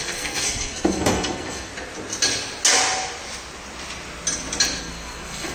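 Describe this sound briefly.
Scattered sharp clicks and knocks of metal and hard plastic as the wheel-guard arm is fitted at its pivot on a tyre balancing machine, over a steady low hum.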